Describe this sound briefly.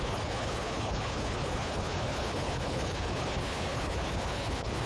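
Steady rushing of a river in flood pouring over a waterfall and churning through the gorge below.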